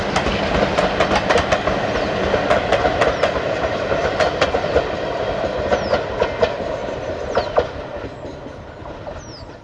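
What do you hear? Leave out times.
BR Class 47 diesel-electric locomotive, with its Sulzer twin-bank twelve-cylinder engine, approaching and passing with a train of coaches. Its engine drone builds.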